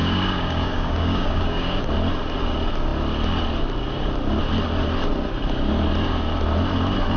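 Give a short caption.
Quad (ATV) engine working hard up a steep, rocky dirt hill climb.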